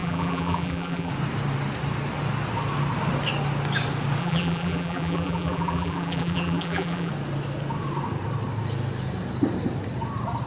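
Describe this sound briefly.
Birds chirping: repeated short calls over and over, with scattered thin high chirps above them, over a steady low hum.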